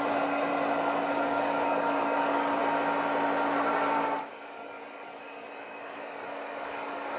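O-gauge model diesel locomotive running on three-rail track, a steady mechanical hum with a few held tones. About four and a half seconds in it drops sharply, then grows louder again as the locomotive comes closer.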